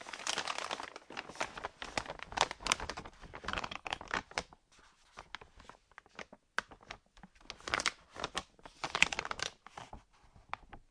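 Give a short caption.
Plastic packaging bag crinkling and rustling as it is handled and opened by hand.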